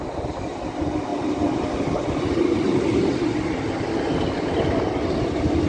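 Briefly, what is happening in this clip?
GWR Class 150 Sprinter diesel multiple unit running into the platform: a steady rumble of its engines and wheels on the rails.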